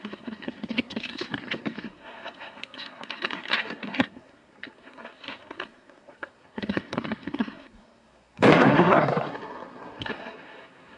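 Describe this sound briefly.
Galloping horse hoofbeats in rapid clattering runs.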